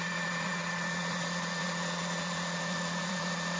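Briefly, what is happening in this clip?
Ridgid 18-volt cordless orbital sander switched on.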